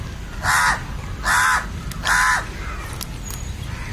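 A crow cawing three times, each caw harsh and short, a little under a second apart.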